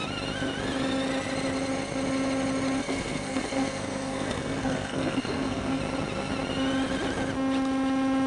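Motor and drivetrain of the Tonka Summit RC buggy, heard from onboard while it drives: a whine that rises and falls in pitch with speed over a steady hum.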